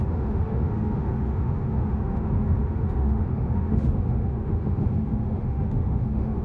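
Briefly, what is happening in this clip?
Steady engine and tyre rumble of a car driving on a highway, heard from inside the cabin.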